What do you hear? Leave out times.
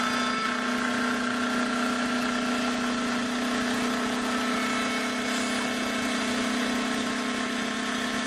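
Five-axis CNC router spindle running steadily while machining a curved wooden torsion handrail, a constant hum with fainter higher whining tones over it.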